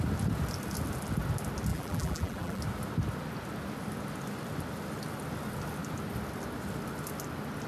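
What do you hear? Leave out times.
Pressure washer spraying water onto a pickup truck's body, a steady hiss of spray.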